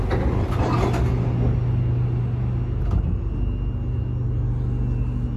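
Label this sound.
train door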